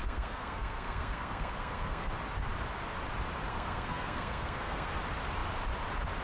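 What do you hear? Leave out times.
Steady outdoor rushing noise with wind buffeting the microphone in low, irregular thumps.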